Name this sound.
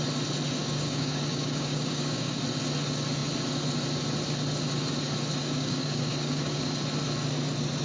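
welding arc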